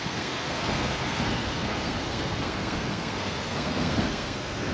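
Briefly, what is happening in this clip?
Steady outdoor wind rushing, with gusts buffeting the microphone in a low, uneven rumble.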